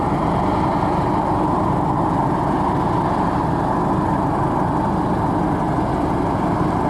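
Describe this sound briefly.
Claas Lexion 560 combine harvester at work harvesting peas: its engine and threshing machinery run steadily, an even, unbroken noise with no changes in pitch or level.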